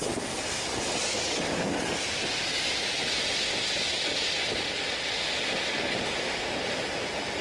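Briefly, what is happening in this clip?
Ground fountain firework spraying sparks.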